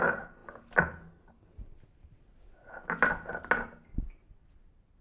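Stone roller (batta) knocking and scraping on a stone grinding slab (sil-batta) over peeled garlic cloves, as the garlic is about to be ground into paste. The sharp knocks come in two short bouts, near the start and about three seconds in.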